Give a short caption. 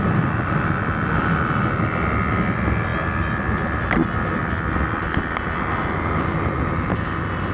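Honda 150 cc fuel-injected motorcycle engine running flat out at high speed, about 138 km/h, with wind rushing past the microphone.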